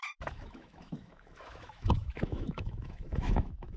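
Small boat on open water: a wash of wind and water noise with irregular low thumps, louder from about two seconds in, after a brief break at the start.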